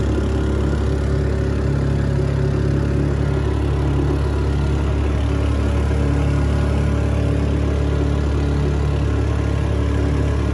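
A boat's motor running loudly and steadily, heard from on board while underway. It cuts off suddenly near the end.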